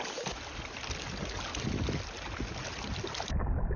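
Water splashing and sloshing at the shoreline as a trout is released from a landing net, starting with a sudden sharp knock. About three and a half seconds in, it gives way to a low wind rumble on the microphone.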